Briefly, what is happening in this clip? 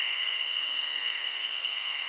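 A steady chorus of insects chirping and buzzing.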